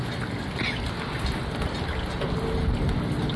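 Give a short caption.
Gusty wind and rain making a steady rushing noise, broken by two sharp loud pops.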